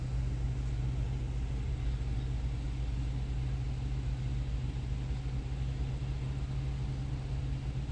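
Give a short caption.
A 2015 BMW's engine idling steadily inside the cabin, an even low hum that does not change.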